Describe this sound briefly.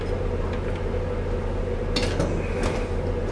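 Light clicks and clinks of small metal parts and tools being handled while working on a Stihl MS 250 chainsaw.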